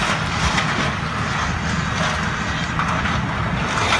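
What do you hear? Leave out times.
Caterpillar track hoe's diesel engine running steadily while it tears into a house.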